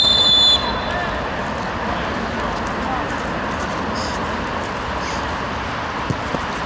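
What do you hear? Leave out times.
Field sound of a football match: distant players' shouts over a steady outdoor background.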